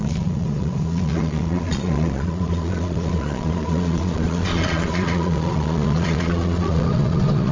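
A steady, low, engine-like rumble with a faint high-pitched whine over it, growing louder about six and a half seconds in.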